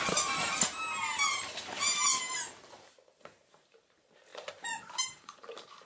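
Squeaky toy fruit squeaking over and over as beagles bite and squeeze them, dense and rapid for about three seconds, then dropping off to a few scattered squeaks.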